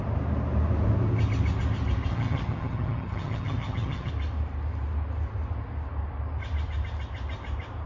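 A bird singing a rapid trill three times, each trill about a second long, over a low steady rumble.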